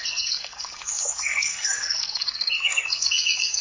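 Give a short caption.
Birds singing and chirping in short, repeated phrases over a steady crackling hiss.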